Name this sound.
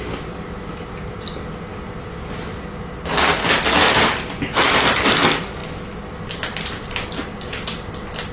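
plastic bag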